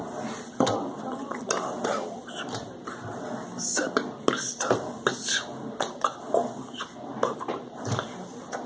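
Soft, wordless whisper-like mouth and breath sounds from a man, broken by many small clicks and brushes.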